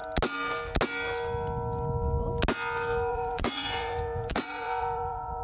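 Heckler & Koch SL8-1 semi-automatic 5.56 rifle firing six shots at an uneven pace. The steel target plates ring with a lasting metallic clang after the hits.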